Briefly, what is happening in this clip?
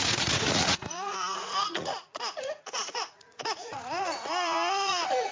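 A baby's voice babbling and crying-laughing in rising and falling wails.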